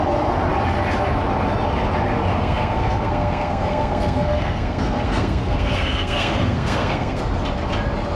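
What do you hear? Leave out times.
Freight train of pocket wagons loaded with semi-trailers rolling slowly past, wheels rumbling and clacking over the rail joints.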